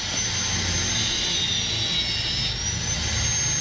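Electric arc welder tack-welding a steel bracket to hold it in position: a steady crackling sizzle with a thin high whistle above it.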